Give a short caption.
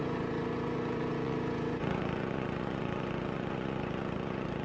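Small petrol engine of a water pump running steadily at a constant speed, pumping water out of a fish pond.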